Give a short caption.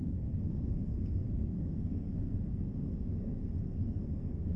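Steady low rumble of a streetcar running along its rails, heard from inside the car.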